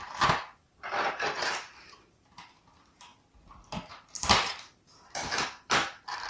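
Thin clear plastic blister tray crinkling and crackling as it is flexed and handled, with sharper clicks as the small plastic trays and pieces pop out of their compartments.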